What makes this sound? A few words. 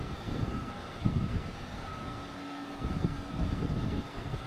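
wind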